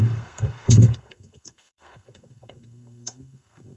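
Computer keyboard typing: faint, scattered key clicks. Two short, much louder low sounds come in the first second.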